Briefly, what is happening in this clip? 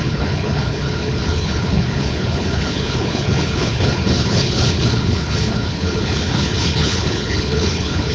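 Freight train cars rolling through a grade crossing with steady wheel-on-rail rumble and clatter and occasional high wheel squeal.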